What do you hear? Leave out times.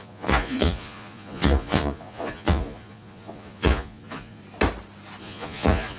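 Bare fists punching a Gallant punch bag.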